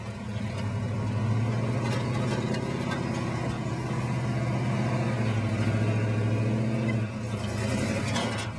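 Engine of a lifted 1966 Chevrolet pickup pulling hard under load as the truck climbs a steep sandy hill. It is a steady low engine note that gets louder about a second in and eases a little about seven seconds in.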